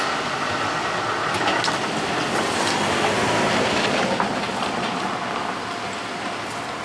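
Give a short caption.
A Kintetsu 12600 series and 30000 series electric limited express train passes over a level crossing, its wheels clicking over rail joints.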